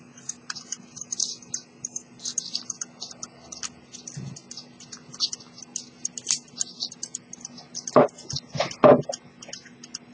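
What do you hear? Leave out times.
Small metal parts of an antique fusee pocket watch clicking and tapping as they are handled by hand.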